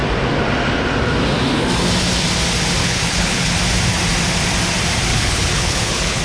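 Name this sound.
tractor engine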